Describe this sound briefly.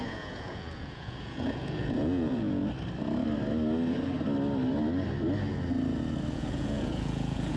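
Two-stroke enduro motorcycle engine, heard on board, revving up and down over and over as the throttle is worked over rough trail, with a few short drops where the throttle is closed.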